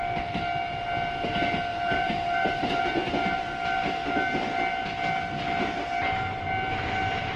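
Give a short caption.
Japanese level-crossing warning bell ringing steadily while trains pass over the crossing, with wheels clattering on the rails.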